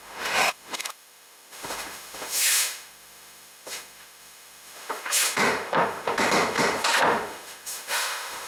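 Door handle pressed and latch clicking sharply under half a second in, then a soft rush of air as the door swings. Later comes a rapid run of clicks and knocks from a door handle and latch lasting about two seconds, followed by another soft whoosh.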